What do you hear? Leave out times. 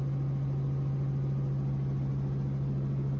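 Small helicopter in flight, heard from inside the cabin: a loud, steady drone of engine and rotors with a strong low hum.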